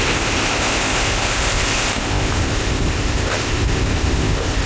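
Steady low mechanical drone with a constant hum, like running machinery, and a single sharp click about three and a half seconds in.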